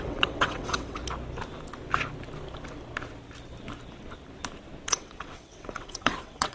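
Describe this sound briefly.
Soft wet squelching and irregular small clicks of a hand rubbing a garlic-and-salt paste into raw catfish on a plate.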